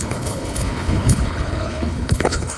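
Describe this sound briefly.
A steady low motor hum, like an engine running nearby, with a few sharp clicks and knocks.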